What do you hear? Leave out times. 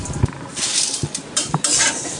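Metal spatula stirring and scraping dry roasted flattened rice (chura) and fried peanuts around a metal kadai, with irregular knocks and clinks of the spatula against the pan.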